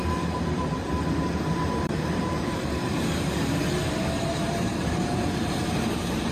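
Electric locomotive running along the railway: a steady rumble of wheels on the rails, with a high whine that slowly rises in pitch about halfway through. The sound fades out near the end.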